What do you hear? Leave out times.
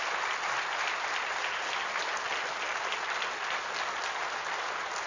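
Lecture-hall audience applauding steadily.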